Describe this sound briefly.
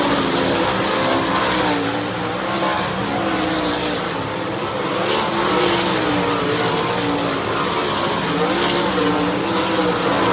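A field of 410 sprint cars racing on a dirt oval, their 410-cubic-inch methanol-burning V8s running hard together. Several engine notes overlap, each rising and falling in pitch as cars go by the fence.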